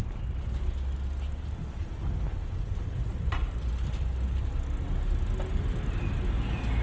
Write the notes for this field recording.
Chapter XCV of Ascolto il tuo cuore, città. I listen to your heart, city, Tuesday, June 2nd 2020. Cycling on the embankment of the Po, at the Murazzi and back walking due to a break in the bike, eighty-four days after (but day thirty of Phase II and day seventeen of Phase IIB and day eleven of Phase IIC) of emergency disposition due to the epidemic of COVID19. Start at 6:07 p.m. end at 6:59 p.m. duration of recording 52’00”, The entire path is associated with a synchronized GPS track recorded in the (kmz, kml, gpx) files downloadable here: